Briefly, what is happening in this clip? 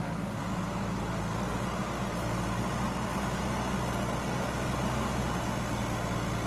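JCB 3DX backhoe loader's diesel engine running steadily while the machine works in a shallow river.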